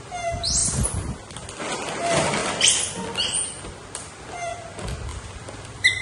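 Baby macaques giving short, high-pitched squeaks and chirps, several sweeping sharply upward in pitch, with a quick cluster of squeaks near the end. Plastic snack packets rustle in the middle.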